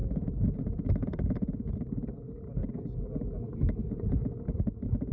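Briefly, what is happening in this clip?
Steady rumble and rattling of a padyak (pedal pedicab) rolling along a concrete road.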